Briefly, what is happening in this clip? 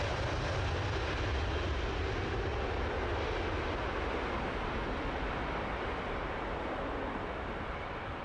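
Airbus A380's four jet engines running at high thrust on the takeoff roll.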